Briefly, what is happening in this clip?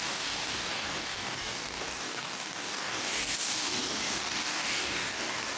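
Steady rain falling and splashing on hard wet surfaces, a continuous hiss that swells louder a few times.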